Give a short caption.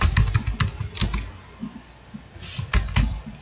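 Typing on a computer keyboard.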